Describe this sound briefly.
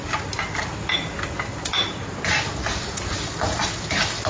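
Cashew nuts sizzling in hot ghee in a non-stick frying pan while a spatula stirs them, scraping and knocking against the pan at irregular intervals.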